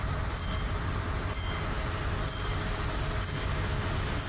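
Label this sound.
crossing bell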